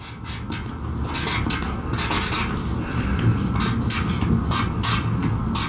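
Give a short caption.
Felt-tip marker pen scratching across a card in many quick short strokes as words are written.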